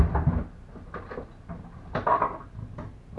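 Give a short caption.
Irregular knocks and clatter of things being picked up and set down on a barber's counter.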